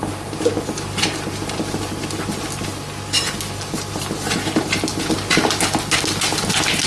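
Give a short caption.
A spatula stirring a thick paste of white glue and cornstarch in a glass bowl.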